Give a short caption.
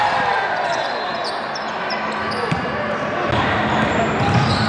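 Live sound of a basketball game in a large gym: the ball bouncing on the hardwood court and sneakers squeaking, under a steady, echoing chatter of players' and spectators' voices.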